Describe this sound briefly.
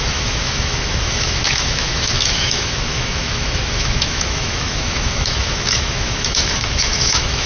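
Plastic clicks and taps from a netbook keyboard as it is pried up with a credit card to release its retaining clips, keys clicking under the pressing hands.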